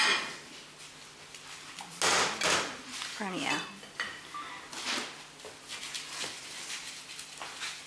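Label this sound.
plates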